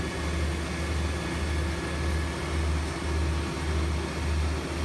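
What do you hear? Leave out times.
Engine running steadily, a continuous drone with a low hum.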